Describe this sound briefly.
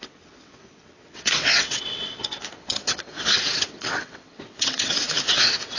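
A metal spoon scraping and scooping soft freezer frost in a ceramic bowl.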